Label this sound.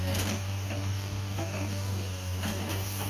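excavator engine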